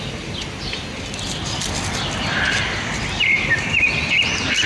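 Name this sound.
bird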